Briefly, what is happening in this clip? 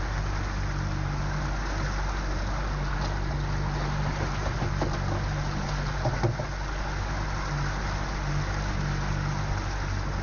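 Yamaha 115 hp outboard motor running steadily at trolling speed, a constant low hum with water rushing past the hull and wind.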